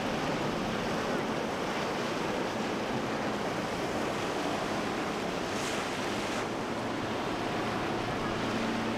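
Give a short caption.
Waves and surf with wind rushing on the microphone, over the faint steady hum of a small Yamaha outboard motor.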